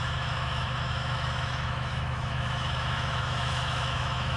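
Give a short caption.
International Harvester 5488 tractor's six-cylinder diesel engine running steadily under load as it pulls a strip-till bar and fertilizer commodity cart, growing louder as it comes closer.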